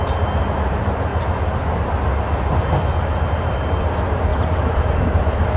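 VIA Rail GE P42DC diesel locomotive approaching at the head of a passenger train: a steady low engine rumble that slowly grows louder as it nears.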